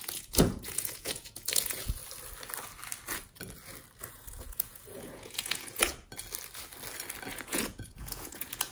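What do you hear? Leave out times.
Hands squeezing and pressing beaded slime, a dense wet crackling and popping that comes in bursts.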